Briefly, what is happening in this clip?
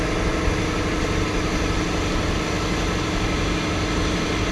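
Motorboat engine running steadily under way.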